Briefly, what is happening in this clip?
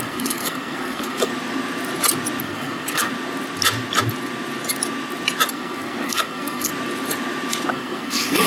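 Scattered small clicks and taps from hand-soldering pin sockets onto a circuit board: the iron tip and board being handled, over a faint steady hum.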